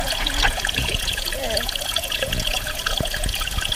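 Pond water heard through a camera held underwater: a faint, muffled wash with small wavering gurgles, and one sharp knock about half a second in.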